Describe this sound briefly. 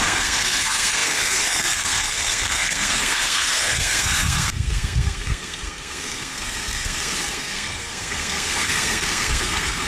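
Chicken pieces sizzling in hot fat in a black cast-iron cauldron over a wood fire, stirred with a metal skimmer.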